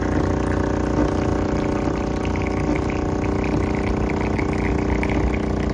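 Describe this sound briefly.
Jura A1 espresso machine's pump running with a steady hum while it brews an espresso, coffee trickling from the spout into a porcelain cup.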